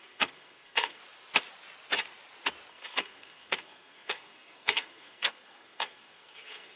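Digging spade (เสียม) chopping into the ground again and again to dig a planting hole, about two sharp strikes a second, with the strikes stopping near the end.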